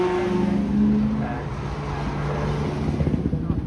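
McLaren twin-turbo V8 supercar driving past, its engine note rising briefly and then dropping in pitch about one and a half seconds in as it goes by. Low wind buffeting on the microphone comes in near the end.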